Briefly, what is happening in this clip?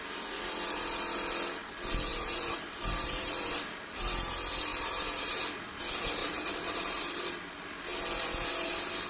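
Wood lathe spinning a hard mastic-wood goblet blank while a hand-held turning tool cuts the outside of the stem.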